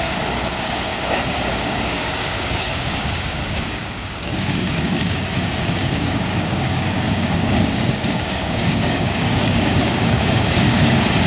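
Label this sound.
dump truck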